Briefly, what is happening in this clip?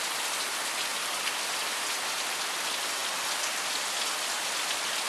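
Heavy monsoon rain falling steadily on a tiled roof, a dense, even pitter-patter of drops on the tiles.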